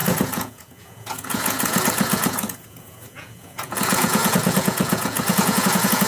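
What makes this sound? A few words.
sewing machine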